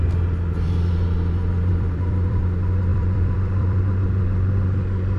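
Sport motorcycle engine running at a steady cruise, a constant low hum with no change in speed.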